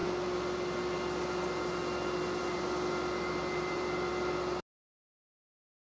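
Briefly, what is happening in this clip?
Truck-mounted carpet-cleaning machine running with its vacuum pulling through the hose to a Rotovac rotary extraction head working the carpet: a steady drone with a constant hum.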